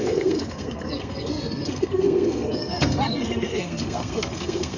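Domestic fancy pigeons cooing, several low rounded coos in turn. A few thin high whistled calls from another bird slide in pitch behind them, one falling slowly a little past halfway.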